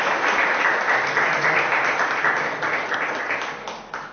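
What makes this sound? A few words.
applause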